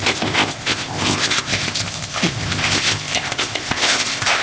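Writing on a paper desk calendar close to the microphone: a dense, uneven run of small scratches and clicks, over a faint low hum.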